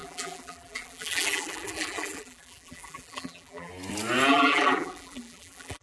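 Hand milking, with streams of milk hissing into a metal pail, then a cow moos once, a long, loud call about three and a half seconds in that rises and falls.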